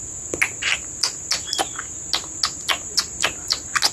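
Insect calling: a steady high-pitched whine with sharp clicks about three times a second.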